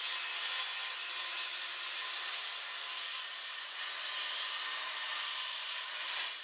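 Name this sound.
circular saw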